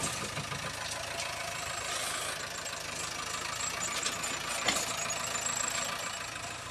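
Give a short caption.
Diesel engine of a JCB 3DX backhoe loader running while the loader arm lifts and swings a bucket of stone chips.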